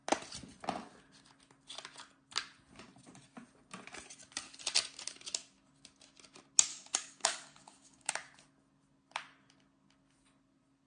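Plastic clicks and scrapes of a Nokia 8210 4G's battery being refitted and its back cover pressed and snapped into place by hand: a string of sharp clicks over about nine seconds, then they stop.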